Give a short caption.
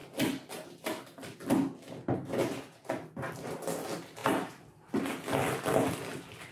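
Packing tape being peeled and torn off a cardboard shipping box, with the box handled and its plastic wrapping crinkling, in a busy run of ripping and rustling noises.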